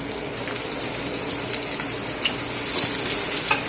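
Breaded basa fillets frying in shallow coconut oil in a pan over medium heat: a steady sizzling hiss with light crackles, swelling briefly about three seconds in.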